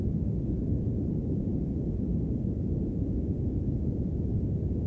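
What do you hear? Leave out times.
Steady padded white noise: a muffled, deep rushing hiss with almost no treble.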